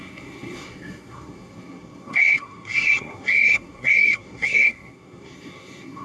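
A person whistling: five short, loud whistled notes in quick succession, about two a second, each rising and then falling in pitch. They begin about two and a half seconds in.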